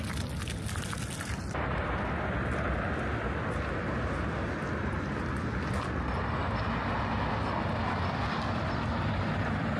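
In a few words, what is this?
crowd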